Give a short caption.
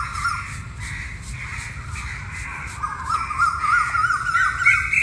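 Crows cawing over and over, with faint regular scratching strokes of a broom sweeping a concrete road.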